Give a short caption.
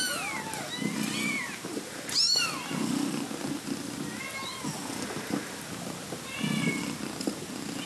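Newborn Siberian kittens squeaking and mewing in short high-pitched calls.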